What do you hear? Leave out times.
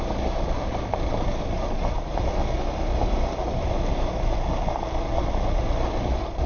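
KTM 390 Adventure's single-cylinder engine running steadily at low speed on a rough gravel track, with wind and road noise over the microphone.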